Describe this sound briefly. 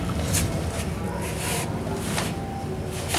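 Handling noise: a sleeve brushing and rustling against the phone's microphone in short, irregular hissy bursts over a low rumble.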